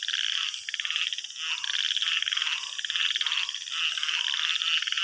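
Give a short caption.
Night chorus of frogs calling over and over in many short repeated notes.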